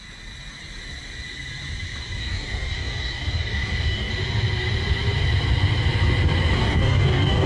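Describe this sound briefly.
Aoimori Railway 701 series electric train pulling away from the platform and passing close by. Its motor whine rises in pitch as it gathers speed, with wheels clattering on the rails.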